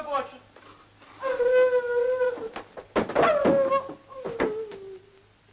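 A high voice calling out long, drawn-out wordless notes: one held at a steady pitch, then another that slides down and fades, with a sharp knock about two and a half seconds in.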